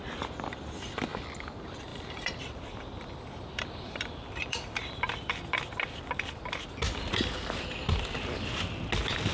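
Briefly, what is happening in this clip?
Folding army entrenching tool with a pick head being handled and locked with small clicks.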